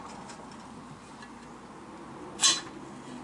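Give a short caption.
Metal clinks and knocks as the stiff front cover of a Tremec T56 transmission is pried loose from the case.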